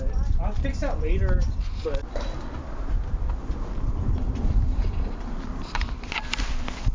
Sound effects > Objects / House appliances
Junkyard Foley and FX Percs (Metal, Clanks, Scrapes, Bangs, Scrap, and Machines) 149
Ambience, Atmosphere, Clank, Dump, dumpster, Environment, Foley, FX, garbage, Junk, Junkyard, Machine, Metallic, Perc, Percussion, rubbish, Smash, trash, tube, waste